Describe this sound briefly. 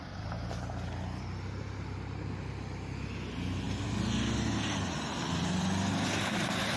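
Off-road 4x4 engines running and revving under load while driving through deep mud and standing water.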